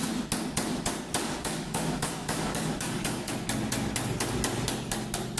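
Body hammer rapidly tapping on a freshly welded steel patch in a Toyota Land Cruiser 40-series body panel, about four to five even blows a second. The blows knock down the high spots that the welding left in the patch.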